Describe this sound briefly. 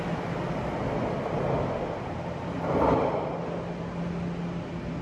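Bombardier Toronto Rocket subway train pulling out and running off into the tunnel, its running noise slowly fading as it recedes.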